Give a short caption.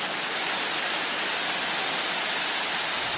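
The roughly 20-metre Weißbach waterfall in the Bavarian Alps, its water pouring down as a loud, steady rush.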